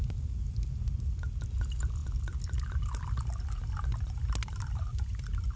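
Soapy dishwater sloshing and trickling from about one and a half seconds in until near the end, over a fireplace's steady low rumble with scattered crackles.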